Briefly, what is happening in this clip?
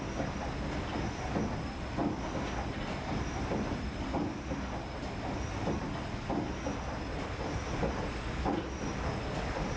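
Paddle Steamer Waverley's 1946 Rankin & Blackmore triple-expansion steam engine running under way, its cranks and connecting rods turning with a loud, steady mechanical clatter and a regular beat.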